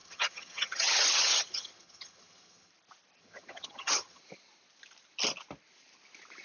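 Plastic packaging crinkling and rustling as it is handled and pulled open, loudest in a burst about half a second in, then scattered quieter crackles with a couple of sharper crinkles later on.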